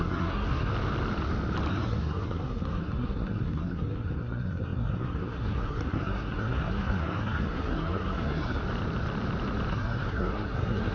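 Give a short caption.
Motorcycle riding at a steady pace, its engine running over wind and road rumble.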